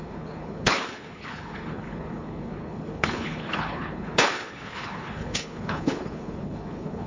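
Two shotgun shots at clay targets, about three and a half seconds apart, with a few fainter sharp cracks in between.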